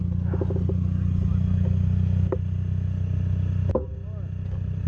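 Motorcycle engine running steadily at idle. A sharp knock comes about four seconds in, and the engine sound dips briefly after it, then builds again.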